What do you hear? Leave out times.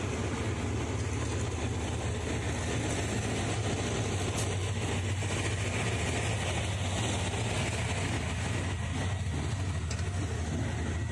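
Passenger express train pulled by a diesel-electric locomotive rolling past, with a steady low engine drone and the rumble of coaches on the rails.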